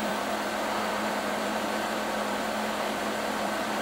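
A steady low hum over an even hiss, unchanging throughout.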